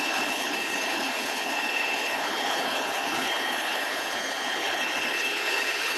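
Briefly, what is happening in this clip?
Machinery running.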